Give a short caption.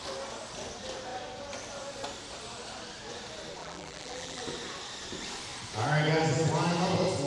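Echoing indoor hall noise with a murmur of distant voices and faint rising and falling whines of electric RC trucks on the track.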